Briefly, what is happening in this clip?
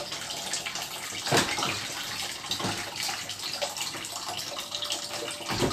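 Water running from a kitchen faucet over a wet cat being bathed and splashing into a stainless steel sink.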